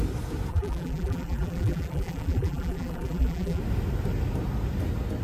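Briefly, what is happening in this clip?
Steady low rumble of a vehicle on the move, road and wind noise with no distinct events.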